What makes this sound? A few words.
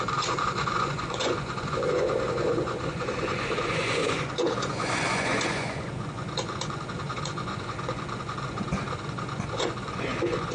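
scraping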